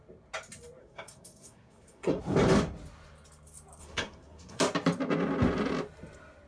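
Handling noises: a heavy knock about two and a half seconds in, then about a second of rattling clatter near the end.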